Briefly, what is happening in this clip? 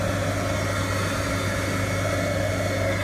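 Handheld electric heat tool blowing hot air to dry wet spray paint on paper: a steady rush of air over a constant low motor hum, unchanging throughout.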